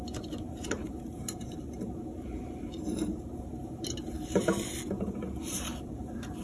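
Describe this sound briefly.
Handling sounds of yarn and a plastic yarn needle being worked through the holes of a clay loom frame: scattered small clicks and scrapes.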